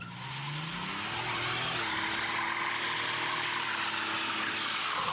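Buick GNX's turbocharged 3.8-litre V6 doing a burnout: the revs climb over about two seconds, hold high while the rear tyres spin, and drop near the end.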